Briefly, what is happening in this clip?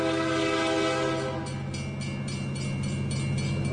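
Diesel freight locomotive sounding its multi-note air horn in the grade-crossing pattern: long, long, short, long, with the engine running underneath. After the last blast the freight cars roll past with a steady clatter of wheels on rail.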